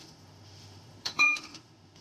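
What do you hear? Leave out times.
Spoon stirring and scraping roasted semolina and dry fruits in a metal kadhai, over a steady low hum.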